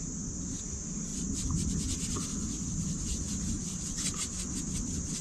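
Steady high-pitched chorus of insects, with faint scattered clicks and a low rumble underneath.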